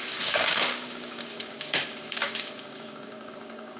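Two-stroke chainsaw idling steadily in the background. A loud, noisy rustling burst comes about half a second in, and two sharp cracks follow around two seconds in.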